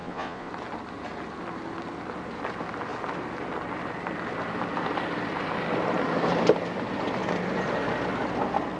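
Steady running noise of a vehicle, growing louder through the middle and easing off near the end, with one sharp click about six and a half seconds in.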